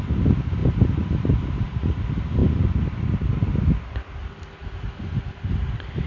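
Moving air buffeting the microphone: a low, irregular fluttering rumble that eases about four seconds in.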